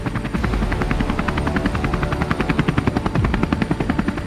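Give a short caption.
Helicopter in flight, its rotor blades chopping in a rapid, steady beat over the engine's running noise.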